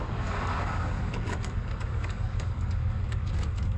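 Keys jangling and a series of sharp metallic clicks as a key is worked in a door's deadbolt and knob lock, starting about a second in, over a steady low rumble.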